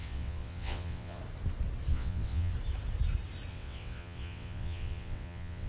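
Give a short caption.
Wind noise on the microphone, with faint, short, high bird chirps now and then.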